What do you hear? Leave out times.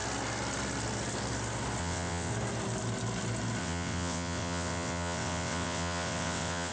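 Diesel engines of an Ursus C-360 tractor and a Bizon Z056 combine harvester running at a steady speed.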